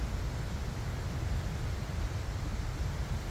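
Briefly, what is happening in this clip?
Steady, deep rush of the Horseshoe Falls at Niagara, a huge volume of water plunging into the gorge, unbroken throughout.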